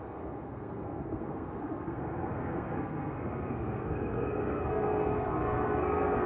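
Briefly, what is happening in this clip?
Jet noise of an Airbus A380's four Rolls-Royce Trent 970 turbofans as the airliner comes in and passes low overhead on a go-around.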